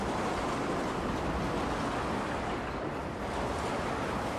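Autorack freight cars of a CSX manifest train rolling past close by: a steady, even rush of steel wheels on rail.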